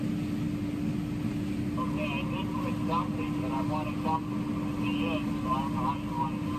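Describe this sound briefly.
Combine harvester running, heard from inside its cab.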